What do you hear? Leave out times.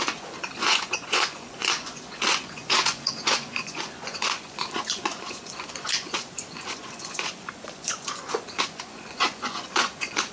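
Person eating crispy lechon kawali (deep-fried pork belly).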